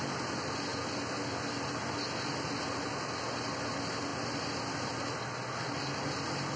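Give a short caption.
The engine-driven winch of a tripod piling rig runs steadily. Its drone changes little while the drop hammer casing is worked.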